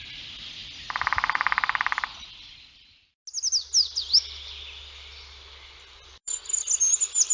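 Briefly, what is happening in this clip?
Woodland birdsong.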